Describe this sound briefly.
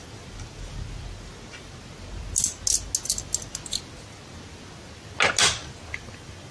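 Scattered small metallic clicks and ticks from a Yale Superior dimple-lock core and a small tool as its tiny springs are worked out.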